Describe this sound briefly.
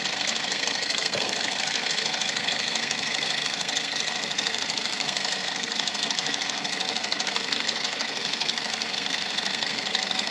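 Homemade soda-can steam engine running, its syringe piston and CD flywheel making a fast, steady mechanical clatter.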